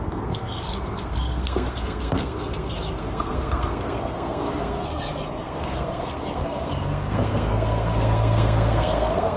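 Bantam chicks peeping, many short high peeps through the whole stretch. A single sharp click comes about a quarter of the way in, and two smaller ones near the end.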